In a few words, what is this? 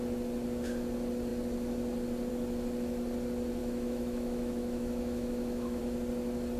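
mains hum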